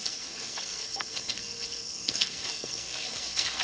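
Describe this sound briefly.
Steady high-pitched chorus of insects, with occasional short bird chirps.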